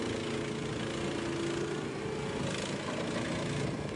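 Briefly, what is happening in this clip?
Engine of a mini tracked skid steer running steadily while the loader arms raise and lower the bucket. Its pitch shifts slightly now and then, and there are a few short knocks.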